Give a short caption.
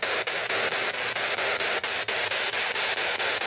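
Spirit box scanning radio static through a small portable speaker: a steady hiss broken by rapid, regular clicks as it jumps from station to station.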